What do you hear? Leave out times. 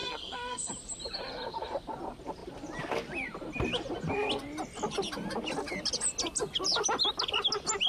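A flock of chickens clucking and calling.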